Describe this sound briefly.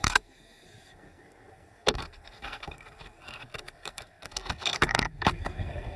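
Underwater sound heard through a camera housing.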